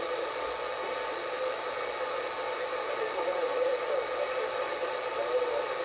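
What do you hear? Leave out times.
CB radio receiver on channel 38 (27.385 MHz) giving out steady static, with a faint wavering undertone of weak distant signals in the noise.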